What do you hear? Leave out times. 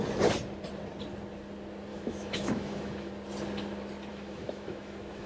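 Off-road vehicle crawling slowly over rock, its engine giving a steady low hum under a few knocks and clunks from the suspension and body.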